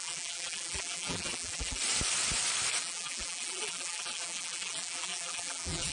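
Katla fish pieces sizzling and crackling as they deep-fry in hot mustard oil in a kadai. The hiss swells about a second in and again near the end as more raw pieces are slid into the oil.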